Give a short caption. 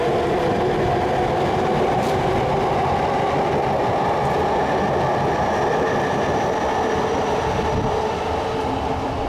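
Yamanote Line electric commuter train pulling out of the station.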